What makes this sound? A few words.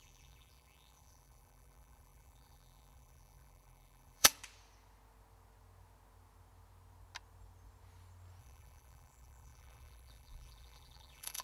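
air rifle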